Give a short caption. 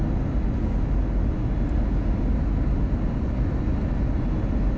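Steady cabin roar of an Airbus A321 descending on approach, engine and rushing-air noise heard from a front-row window seat, deep and unchanging in level.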